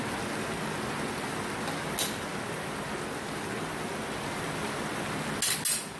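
A pan of chicken, bacon and vegetables in a little liquid sizzling steadily on the stove. A sharp click sounds about two seconds in and two more close together near the end.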